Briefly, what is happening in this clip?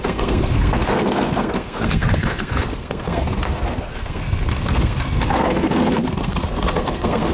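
Enduro mountain bike riding fast down a rough dirt and rock trail: tyres rumbling and crunching over gravel and roots, the bike rattling over bumps, with wind noise on the camera microphone. The level rises and falls with the terrain.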